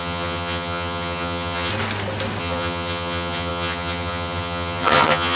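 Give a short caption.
Metal pieces of an air-conditioning compressor clutch tool kit clicking and knocking as they are handled and set into the slots of a plastic case.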